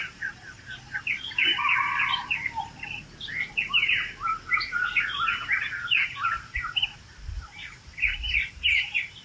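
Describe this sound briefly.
Small birds chirping and twittering in a busy, overlapping chorus of short calls.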